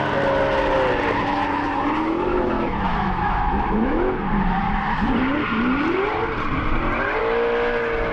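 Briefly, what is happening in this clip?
Two BMW drift cars, a V8 E39 and an E36, drifting in tandem.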